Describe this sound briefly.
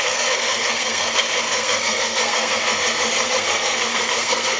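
Personal bullet-style blender running steadily, puréeing basil leaves into pesto.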